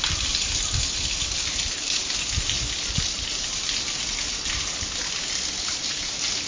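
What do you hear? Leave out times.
Outdoor ambience: a steady crackling hiss with irregular low gusts of wind rumbling on the microphone.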